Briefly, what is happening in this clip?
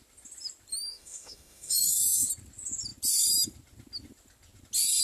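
Common myna nestlings begging: repeated short, harsh, high calls with runs of fast high chirps between them.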